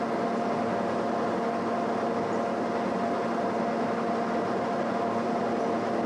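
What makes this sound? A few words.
milling machine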